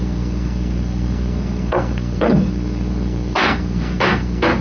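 A series of about six short, sharp knocks or clicks, irregularly spaced, starting about one and a half seconds in, the loudest near the middle, over a steady low hum.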